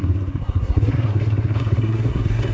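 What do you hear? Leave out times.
Royal Enfield Himalayan's single-cylinder engine running steadily while riding a rough dirt track, its note rising and falling a little. Scattered clatter and rattles come from the bike going over bumps.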